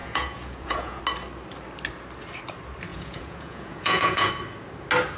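Metal ladle stirring a watery mutton curry in an aluminium pressure cooker, scraping with light clinks. About four seconds in come three quick ringing clanks of the ladle against the pot, and one more a second later.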